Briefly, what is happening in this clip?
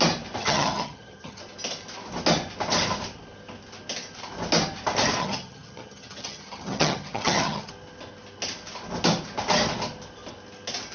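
A 50-year-old platen letterpress running.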